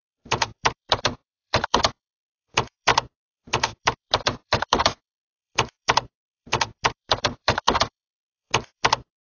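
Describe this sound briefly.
Keyboard typing clicks in short, irregular clusters of two to five keystrokes, with silence between the clusters.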